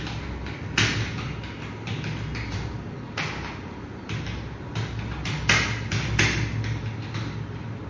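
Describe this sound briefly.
Computer keyboard keys clacking in quick, irregular runs of keystrokes as a passage is touch-typed at speed.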